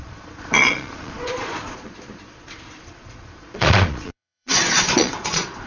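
Kitchen cupboard door and crockery being handled: a knock about half a second in, a loud thump near the middle as the cabinet door shuts, then a run of clinks and clatter at the sink.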